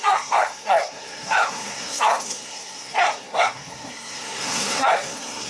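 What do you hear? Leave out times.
A dog barks over and over, often in quick runs, at a running upright vacuum cleaner whose steady motor whine sounds underneath.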